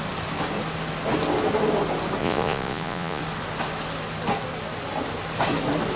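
Steady rushing hiss of rain and water around a moving train running through floodwater, with a low steady hum underneath and a few sharp knocks, the loudest about two-thirds of the way in.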